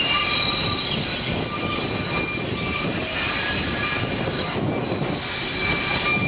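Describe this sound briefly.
Narrow-gauge train's steel wheels squealing on the rails as the cars round a curve: several steady high-pitched tones over the rumble of the cars rolling along the track.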